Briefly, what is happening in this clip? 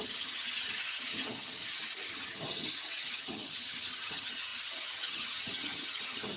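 Pumpkin and potato pieces frying in hot mustard oil in a metal kadai, a steady sizzle, while a metal spatula stirs them with repeated scraping strokes and an occasional sharp click against the pan.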